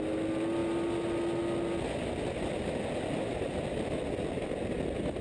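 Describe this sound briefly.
Sport motorcycle engine heard on board at track speed under heavy wind rush.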